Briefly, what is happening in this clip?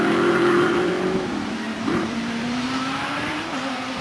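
Off-road competition vehicles' engines revving hard over rough ground, the note climbing and dropping again and again through the gears.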